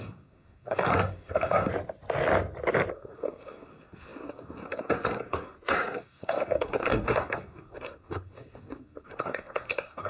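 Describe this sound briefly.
Cardboard toy box and a hard plastic toy car being handled: the box slides and scrapes, and the plastic clicks and knocks.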